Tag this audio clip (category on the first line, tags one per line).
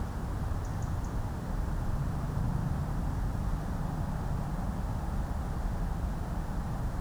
Soundscapes > Nature
Dendrophone
weather-data
alice-holt-forest
raspberry-pi
natural-soundscape
modified-soundscape
phenological-recording
nature
sound-installation
soundscape
data-to-sound
artistic-intervention
field-recording